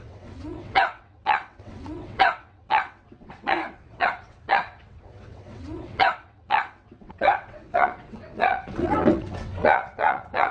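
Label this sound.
dog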